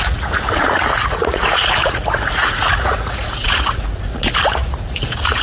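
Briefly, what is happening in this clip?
A German Shorthaired Pointer splashing as it wades through shallow standing water in woodland, mixed with irregular squelching footsteps on wet leaf litter.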